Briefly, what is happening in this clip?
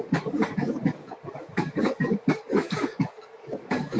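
Wheels of a passing Indian Railways passenger train's sleeper-class coaches clattering over the rails: a fast, irregular run of sharp knocks in clusters.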